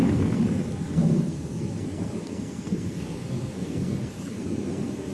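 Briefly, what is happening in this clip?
Low thunder rumbling over steady rain.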